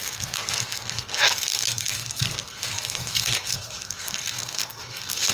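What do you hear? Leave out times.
Wrapping paper and sellotape being torn and crinkled off a wrapped squishy toy, in irregular rips and crackles.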